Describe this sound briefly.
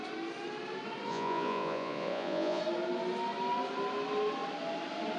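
Busan Metro Line 2 subway train's traction motors and inverter whining as it pulls away from a station, heard from inside the car. Several tones climb steadily in pitch as the train accelerates.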